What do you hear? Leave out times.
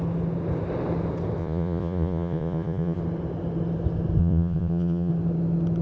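Steady engine drone, one constant low hum that does not change in pitch, over wind and open-air noise.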